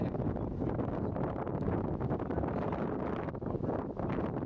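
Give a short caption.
Wind blowing across the camera microphone: a steady, unbroken rushing noise.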